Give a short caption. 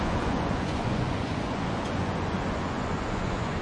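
Steady rushing of water pouring over a small weir cascade into a deep pool.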